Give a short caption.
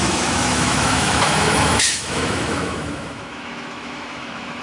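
Mack front-loader garbage trucks' diesel engines running as they drive, with short horn toots.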